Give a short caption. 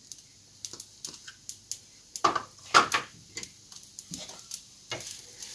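A spoon stirring and scraping grated coconut around a nonstick kadhai.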